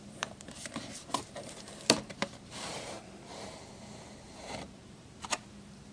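Cardboard product packaging being opened by hand: a printed outer sleeve slid off a box, with scattered taps and clicks and brief soft scraping of cardboard on cardboard.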